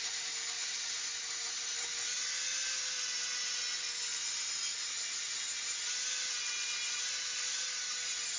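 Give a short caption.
Electric angle grinder with a flap disc grinding the steel blade of a butcher knife.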